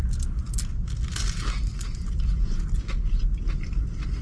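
Close-up crunching and chewing of a crisp deep-fried vegetable spring roll, with irregular crackles of the fried pastry as it is bitten and chewed.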